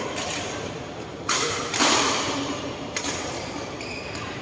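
A badminton rally in an echoing sports hall: sharp racket strikes on the shuttlecock, one right at the start and another about four seconds in, with thuds and scuffs of play on the court between them.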